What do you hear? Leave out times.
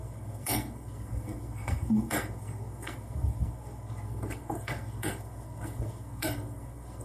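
A metal spoon stirring dry flour and spices in a ceramic bowl, with a few sharp clinks of the spoon against the bowl spread irregularly through, over a low steady hum.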